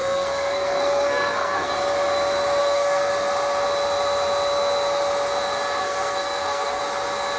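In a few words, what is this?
paint sprayer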